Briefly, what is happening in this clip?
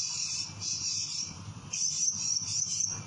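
Blue-crowned hanging parrot (srindit) giving sharp, shrill, very high-pitched calls.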